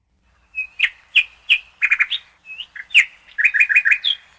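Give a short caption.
A songbird singing in five separate phrases of quick repeated notes and trills.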